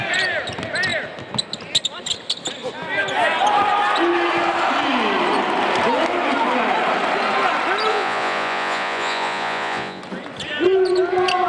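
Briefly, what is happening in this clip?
Live basketball game sound on a hardwood court: the ball bouncing, many short squeaks from sneakers, and arena voices in the background.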